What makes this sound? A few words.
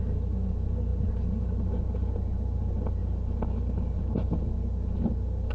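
hum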